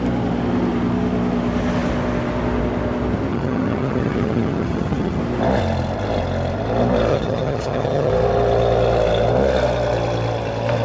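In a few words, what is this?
car engine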